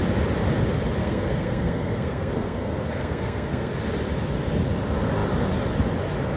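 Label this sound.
ocean waves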